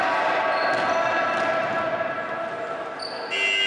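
Basketball game noise in a sports hall: a ball bouncing and voices on the court. Then, about three and a half seconds in, the end-of-game buzzer starts, a steady high-pitched tone.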